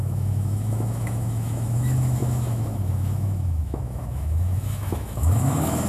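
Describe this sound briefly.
Rock-crawling Jeep engine running at low revs as the Jeep climbs over boulders, its pitch shifting with the throttle.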